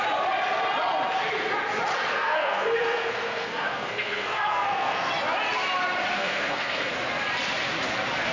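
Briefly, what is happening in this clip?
Ice hockey game sounds: spectators talking and calling out throughout, with scattered sharp knocks of puck and sticks against the boards and ice.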